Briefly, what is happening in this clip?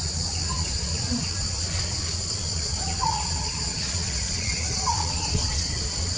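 Steady insect chorus, a continuous high-pitched drone of crickets or cicadas.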